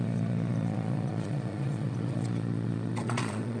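Steady low hum of an industrial overlock (serger) machine's motor running while it is not stitching, with a short burst of clicks a little over three seconds in as fabric is handled at the machine.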